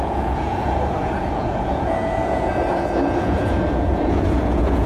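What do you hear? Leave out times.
C151 MRT train heard from inside the carriage while running.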